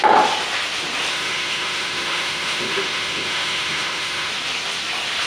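A single sharp knock just after the start, then a steady faint hiss of room tone.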